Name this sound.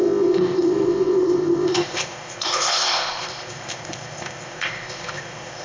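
tire changer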